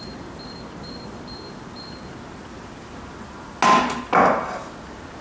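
A metal frying pan set down on a glass cooktop: two sharp clanks about half a second apart, the first ringing briefly.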